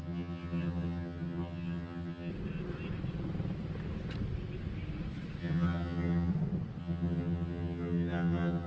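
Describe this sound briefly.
Motorcycle engine running steadily at low speed as the bike rolls along.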